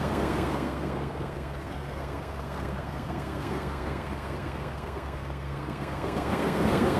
新屋綠色走廊, Xinwu Dist., Taoyuan City - Waves
Coastal block, at the seaside, Waves, High tide time, Wave block
Zoom H2n MS+XY
Taoyuan City, Xinwu District, 觀海路一段628號, 21 September 2017